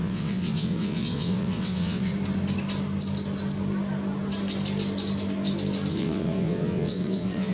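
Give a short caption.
Olive-backed sunbird calling: clusters of quick, high, thin chirps and short trills. A steady low hum runs underneath.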